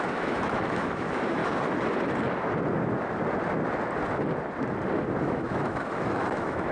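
Steady wind rushing over the microphone of a head-mounted camera as the skier descends at speed, mixed with the scrape of Atomic 100 cTi skis carving on groomed snow.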